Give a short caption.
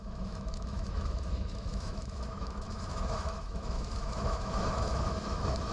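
Wind rushing over the microphone and a snowboard sliding and scraping over snow on a downhill run, a steady low rumble with hiss.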